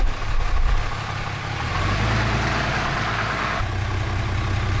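Ram pickup truck's engine running as the truck pulls forward across a concrete driveway, with a sudden loud sound at the start that drops quickly in pitch. A rolling hiss of tyres and engine fades out after about four seconds, leaving a steady low engine hum.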